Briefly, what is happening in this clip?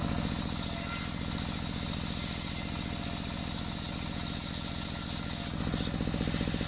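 Belt-driven table saw powered by a single-cylinder stationary diesel engine, running steadily with the engine's even firing pulse underneath.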